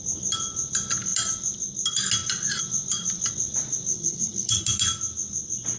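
A metal spoon stirring in a glass mug of kahwa, clinking against the glass in several bursts, each clink with a short ring; the loudest clinks come near the end. A cricket chirps steadily in the background throughout.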